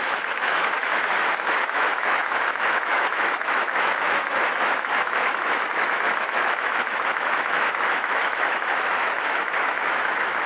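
A large congregation applauding: dense clapping from many hands, steady and loud, dying away near the end.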